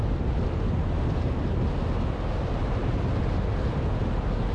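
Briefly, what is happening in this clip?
Steady wind rumble buffeting the microphone of a camera on a moving car, mixed with road noise.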